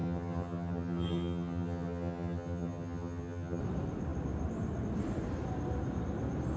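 Steady low rumble of idling train machinery beside a stationary passenger train at a station platform, with a faint steady high whine joining about two and a half seconds in.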